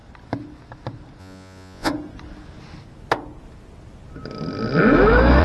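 Switches clicking a few times, then an electric direct-drive mower blade motor spinning up: a whine that rises in pitch with a rush of air and grows loud near the end.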